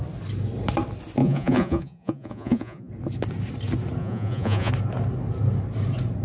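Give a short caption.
Rustling, clicks and knocks of a handheld phone being moved about and set down.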